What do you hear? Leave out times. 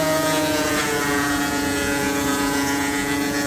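Woodworking power tools in turn: a Metabo benchtop thickness planer's motor running steadily.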